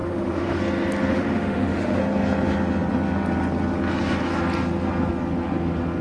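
Speedboat engine running steadily at high speed, a continuous drone as the boat speeds across the water.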